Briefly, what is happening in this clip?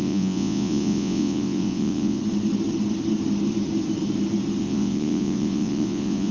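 Steady engine and cabin hum inside a Boeing 777-300ER, its GE90-115B jet engines running at low power as the airliner taxis.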